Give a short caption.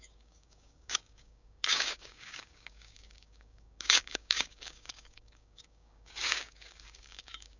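A hand trowel digging: a run of short, irregular scrapes and stabs, some in quick clusters, with brief pauses between them.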